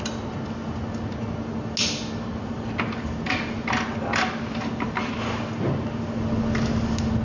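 Sharp metallic clicks and light clinks from fitting the standard retaining clips to the bearings on a gearbox's shafts, the loudest a single ringing snap about one and a half seconds in. A faint steady hum runs underneath.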